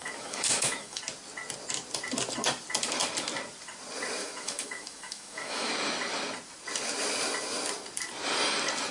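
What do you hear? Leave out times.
Small metal parts of an Odhner 239 pinwheel calculator clicking and clinking as fingers work wheels onto its shaft. Irregular sharp clicks come between stretches of softer rubbing and handling noise.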